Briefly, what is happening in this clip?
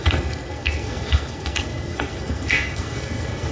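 Mussels cooking in a wok.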